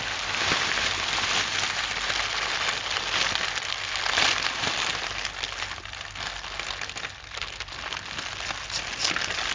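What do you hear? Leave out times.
Steady crackling hiss like rain, swelling and fading, with a faint low hum underneath.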